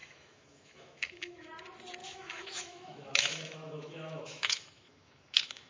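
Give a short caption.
Plastic pieces of a broken TV remote clicking and knocking as they are handled and picked up from a tiled floor: a series of sharp, irregular clicks.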